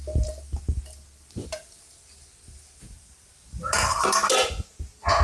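Stainless-steel plate and mixer-grinder jar clinking and clattering as chopped tomatoes are tipped into the jar. There are light clicks at first, then a loud burst of ringing metal clatter about three and a half seconds in, and more clatter near the end.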